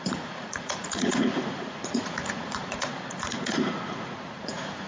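Computer keyboard keystrokes and clicks: scattered, irregular taps as coordinates are selected, copied and pasted.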